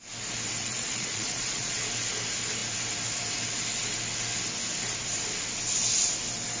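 Steady machine hum with a strong hiss over it, which briefly grows louder about five and a half seconds in.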